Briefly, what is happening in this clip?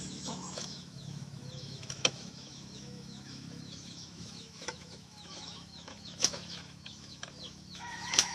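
Scattered sharp clicks and knocks of hands working plastic and tools.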